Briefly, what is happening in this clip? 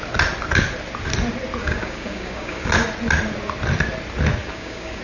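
A small dog gnawing a bone.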